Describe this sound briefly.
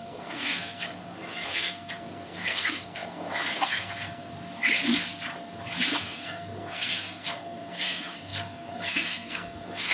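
PHS Airstream Vitesse hand dryer running: a steady motor whine under a loud rush of air.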